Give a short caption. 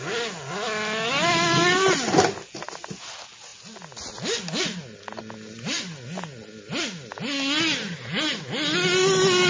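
Traxxas T-Maxx's TRX 3.3 nitro two-stroke engine running and revving, its pitch rising and falling as the throttle is worked.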